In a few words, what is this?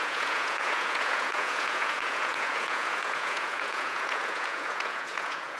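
applause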